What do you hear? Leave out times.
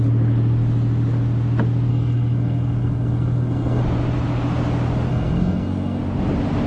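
Pickup truck engine idling steadily.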